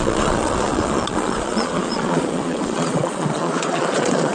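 Steady hiss of wind and shallow surf, with a single sharp click a little over a second in.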